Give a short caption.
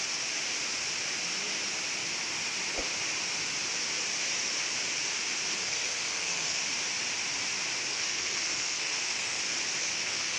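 Water pouring over a weir into the pool below, a steady loud rushing hiss.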